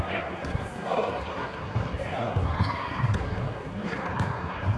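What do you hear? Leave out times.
Indistinct voices echoing in a large sports hall, with scattered thuds on the wooden floor.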